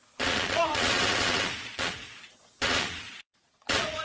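Rapid automatic gunfire in bursts: a long burst starting about half a second in, a single shot, a shorter burst that cuts off abruptly, then rapid firing again near the end.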